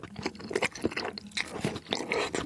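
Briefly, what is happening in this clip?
Close-miked eating sounds.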